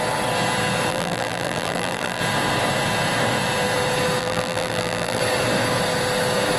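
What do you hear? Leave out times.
Epilog laser cutter running as it cuts a face-shield headband.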